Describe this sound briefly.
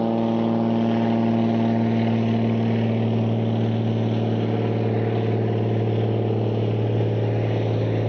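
A de Havilland Canada DHC-2 Beaver floatplane's radial engine and propeller drone steadily as the plane runs across the water at speed.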